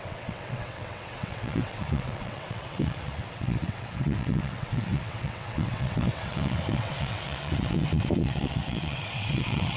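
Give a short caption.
Wind buffeting the microphone in irregular gusts, over a faint steady hum of distant aircraft engines running on the airstrip.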